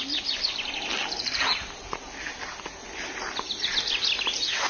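Small songbirds singing faintly, in repeated runs of quick, falling chirps.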